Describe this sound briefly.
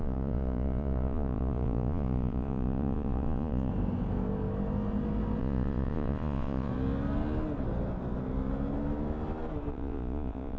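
KTM Duke 390's single-cylinder engine running under way.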